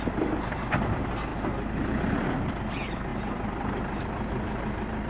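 Vehicle engine idling steadily, a low continuous hum, with a few faint clicks over it.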